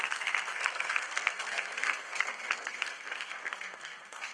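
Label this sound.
audience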